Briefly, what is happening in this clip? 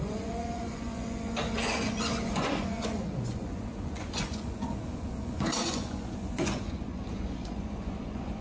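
Electric stand-up reach truck on the move.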